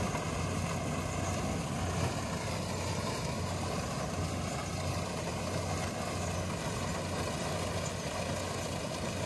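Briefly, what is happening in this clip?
Kubota DC-70 Plus combine harvester's diesel engine and machinery running steadily while harvesting corn, a continuous low hum.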